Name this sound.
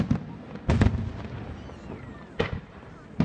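fireworks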